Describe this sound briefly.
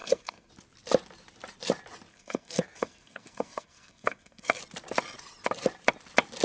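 Knife chopping raw beef on a round wooden chopping block.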